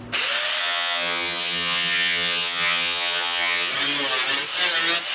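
Angle grinder switched on about half a second in, whining up to speed, then cutting through the rusty sheet-steel rear fender of a Triumph GT6, its pitch wavering and dipping as the disc bites.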